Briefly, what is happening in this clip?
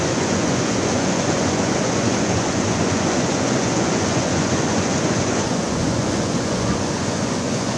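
Fast-flowing muddy floodwater rushing and churning, a steady unbroken rush of water.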